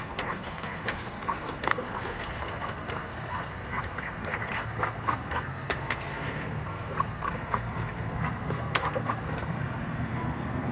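Wood gas camp stove burning with a steady low rumble, with irregular crackles and clicks of wood in the fire and of the stove being tended.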